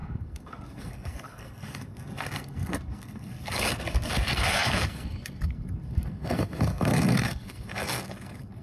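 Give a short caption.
Asphalt shingles scraping and rustling against each other as gloved hands slide and press a shingle into place.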